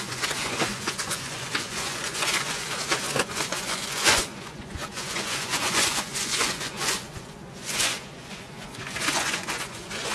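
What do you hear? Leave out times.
Bubble wrap and plastic packaging crinkling and crackling as it is handled and pulled off by hand, in irregular bursts with short pauses.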